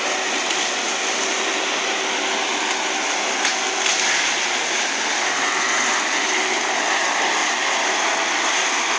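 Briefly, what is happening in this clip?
Galotrax 300 tracked forestry mulcher running under load, its rotor shredding brush and branches: loud steady running with a high whine, broken now and then by sharp cracks of wood being smashed.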